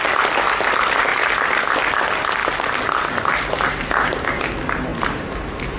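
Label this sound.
applause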